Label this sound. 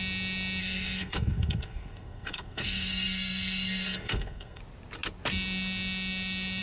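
fuel pump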